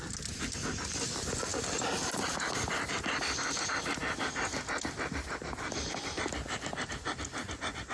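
An 8-month-old German Shepherd panting steadily with her mouth open, in quick even breaths.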